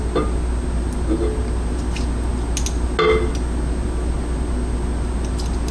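A glass vanilla bottle handled and its cap worked, giving a couple of light clicks at the start and one sharper knock with a short ring about two and a half seconds in, over a faint low hum.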